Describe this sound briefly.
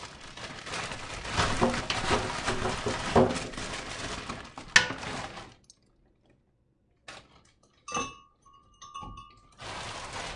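Kitchen handling clatter as cut fruit is loaded by hand into a glass blender jar: scattered knocks and clinks of fruit, glass and countertop.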